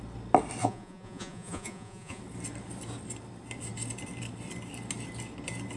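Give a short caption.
Stainless steel kitchenware being handled.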